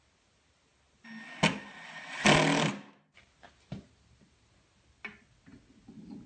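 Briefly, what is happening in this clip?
Scattered knocks and clatters of small wooden parts being handled and fitted together on a workbench, with quiet stretches between them.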